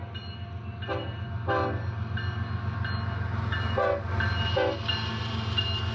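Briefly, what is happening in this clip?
Union Pacific diesel freight locomotives approaching and passing a grade crossing. The air horn sounds a long blast, a short one, a longer blast.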